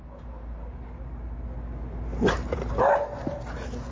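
A dog barks twice in quick succession, about two and a half seconds in, over a steady low rumble.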